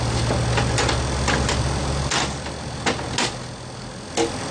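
Plastic clicks and light knocks, irregularly spaced, as the rear cover of an HP LaserJet P2015 laser printer is pressed and snapped into place on the printer's frame.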